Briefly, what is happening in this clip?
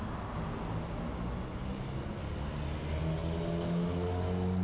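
Street traffic.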